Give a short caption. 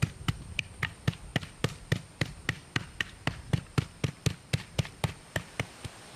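A heavy knife chopping a raw pig's head on a wooden chopping block.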